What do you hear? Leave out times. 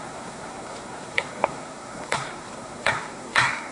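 An axe splitting kindling on a wooden chopping block. Many sharp woody knocks come in runs of quick strikes, broken by short pauses.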